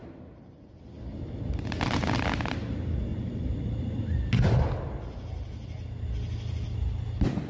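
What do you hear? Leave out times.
Fireworks display.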